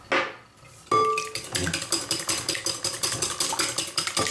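Wire whisk beating egg with salt in a glass mixing bowl: fast, even clinking of the wires against the glass, starting about a second in and stopping just before the end.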